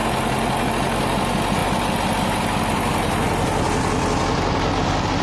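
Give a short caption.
Caterpillar 3408B V8 diesel marine propulsion engine idling steadily at about 600 rpm.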